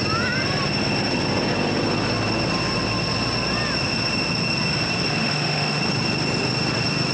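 Outdoor forest ambience: a steady high-pitched insect drone, with a few short faint chirps about a second and about three and a half seconds in.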